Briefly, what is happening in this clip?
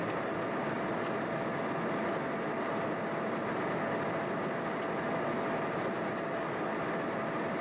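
Steady in-flight cabin noise of an Embraer E-175's General Electric CF34-8E turbofans and rushing air, heard from a window seat by the wing.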